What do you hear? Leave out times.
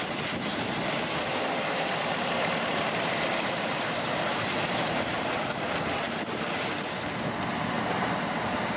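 Case SV300 skid steer's 3.2-litre four-cylinder turbo diesel running, its note rising and falling several times as the machine is worked.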